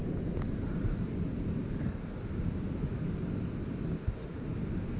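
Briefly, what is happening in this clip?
Steady rushing noise of water falling at a waterfall, with a few small scratches and knocks from a bare hand digging in soil and roots for earthworms.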